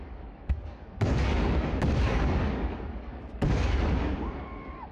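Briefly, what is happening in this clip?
Kerala temple-festival fireworks.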